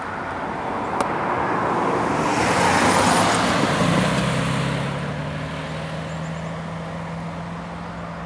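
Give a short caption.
A road vehicle passing close by.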